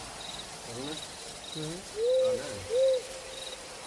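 Night ambience of crickets chirping in short, evenly spaced trills, with two loud hoots, each rising then falling, about two and three seconds in.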